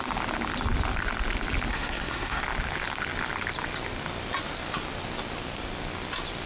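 Hot water poured in a thin stream from a kettle into a wooden kuksa cup: a faint trickling fizz that stops about three and a half seconds in, followed by a few faint sharp clicks.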